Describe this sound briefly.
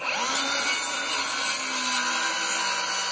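Cordless Milwaukee M18 Fuel circular saw cutting into a thick hardwood timber beam.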